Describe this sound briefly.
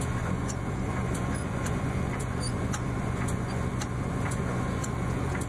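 A car engine idling steadily, with faint light clicks and creaks from a hydraulic floor jack being pumped by its handle to tilt a trailer deck.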